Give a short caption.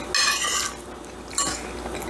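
Close-up eating sounds: a person chewing and biting soft shepherd's pie, with a fork clinking and scraping on a plate in scattered sharp clicks. A steady low hum runs underneath.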